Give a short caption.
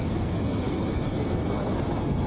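Steady rumble of riding on a moving two-wheeler: wind buffeting the phone's microphone over engine and road noise.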